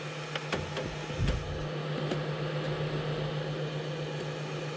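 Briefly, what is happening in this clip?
Steady hum of the Flashforge Guider 2S 3D printer's fan running while its platform is held at 100 °C. A few low thumps.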